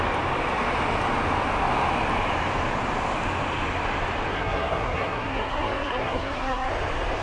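Jet engines of a departing Airbus A350, Rolls-Royce Trent XWB turbofans at climb thrust, giving a steady roar that fades slightly as the aircraft climbs away. A couple of small brief bumps come near the end.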